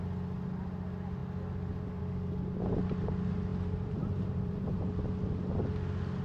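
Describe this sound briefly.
Engine of a motorized outrigger boat running steadily, a constant low drone that does not change in speed.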